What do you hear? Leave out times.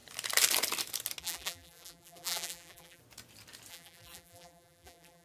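Plastic packaging crinkling and rustling as it is handled, in short irregular bursts with quiet gaps between them.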